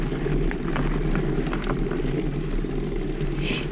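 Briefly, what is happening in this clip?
Fatbike riding along a gravel forest track: a steady low rumble from the wide tyres rolling, with small knocks and rattles over bumps.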